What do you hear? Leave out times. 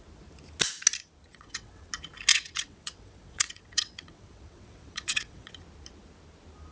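A Tomica die-cast Nissan NV350 Caravan ambulance toy being unboxed and handled.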